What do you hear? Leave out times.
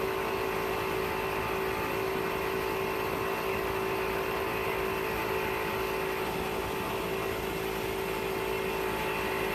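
Outboard motor running steadily at speed while towing a rider.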